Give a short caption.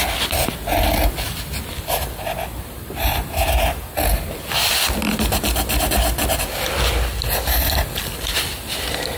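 A pencil scratching on paper, faint: many short sketching strokes, with a couple of longer stretches of rapid back-and-forth strokes.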